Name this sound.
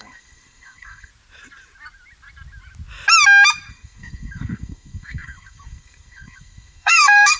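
goose call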